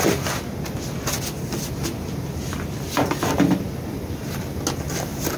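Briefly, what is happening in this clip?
Scattered dull thuds and scuffs of a used rubber car tyre being picked up and set onto a stack of tyres on a wheel loader's bucket.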